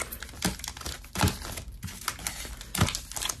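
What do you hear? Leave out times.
Foil Pokémon booster pack wrappers crinkling as the packs are handled and shuffled in the hands, with about five short sharp crackles spread through.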